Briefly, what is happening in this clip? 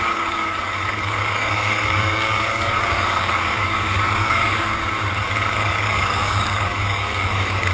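Onboard sound of a 100cc two-stroke racing kart engine at racing speed, its pitch repeatedly rising and falling as it revs out and backs off through the corners.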